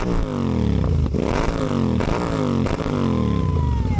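Royal Enfield Continental GT 650's 648 cc parallel-twin, fitted with a loud aftermarket exhaust, revved again and again at a standstill. The note rises and falls about once a second, with sharp pops from the exhaust as the revs drop.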